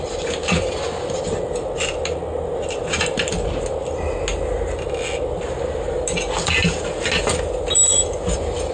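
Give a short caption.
Small metal parts clicking and clinking as the top mount of a coil-spring strut is taken apart by hand, with a few light knocks.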